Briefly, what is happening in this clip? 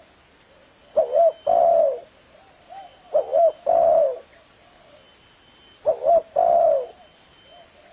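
Spotted dove (tekukur) cooing.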